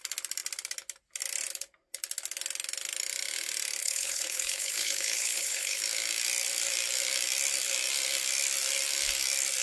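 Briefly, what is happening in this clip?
Erlbacher Gearhart Speedster circular sock knitting machine being hand-cranked, its needles clattering rapidly through the cam as it knits rows of waste yarn.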